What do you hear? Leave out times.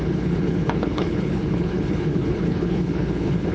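A steady low mechanical drone.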